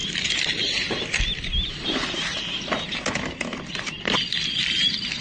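Birds chirping in the background in short, wavering notes, with a few sharp clicks scattered through.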